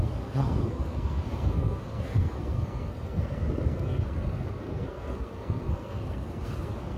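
Wind noise buffeting the microphone of a camera on a moving bicycle, with tyre and road noise underneath; steady throughout, with no distinct events.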